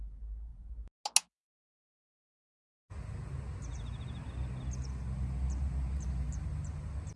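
Outdoor ambience: a steady low rumble with faint, high, ticking chirps over it, which cuts off abruptly near the end. It is preceded by a single sharp click and a moment of dead silence.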